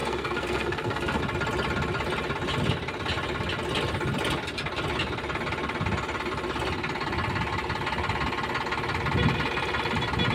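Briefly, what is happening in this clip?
Sonalika DI-50 tractor's diesel engine running steadily while working a front-end loader with its bucket raised high.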